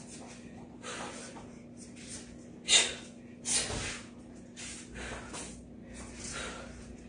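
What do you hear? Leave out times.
A woman's sharp exhalations, breathed out with each punch and kick as she shadowboxes: several short bursts of breath at uneven intervals.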